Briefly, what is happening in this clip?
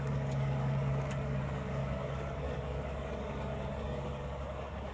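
New Holland T7.185 tractor's six-cylinder diesel engine running steadily under load while pulling a five-furrow reversible plough through the soil.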